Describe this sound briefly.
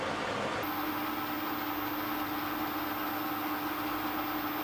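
Small metal lathe running steadily while turning a slender metal rod down to make a slide valve spindle.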